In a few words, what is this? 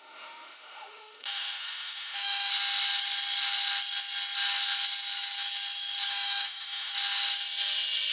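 belt sander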